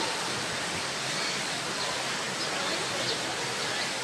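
Steady outdoor background noise, an even rush with no clear events, with a few faint short high chirps over it.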